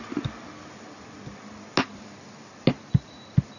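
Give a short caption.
Scattered clicks of a computer mouse, about ten in all at irregular intervals.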